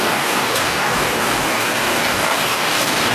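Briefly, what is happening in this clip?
Heavy rain falling steadily, a dense even patter and hiss.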